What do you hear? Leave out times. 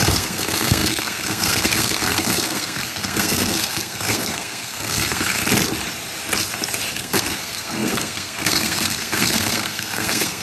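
Vacuum cleaner running with its bare wand sucking up confetti and sequins from a shag rug: a steady rush of air with constant rattling and clicking as the pieces are pulled up the wand.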